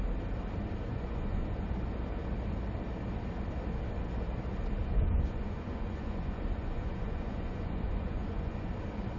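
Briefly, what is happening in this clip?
Steady road and engine noise inside the cabin of a 2020 SsangYong Rexton Sports pickup cruising on a highway, its 2.2-litre diesel running at speed.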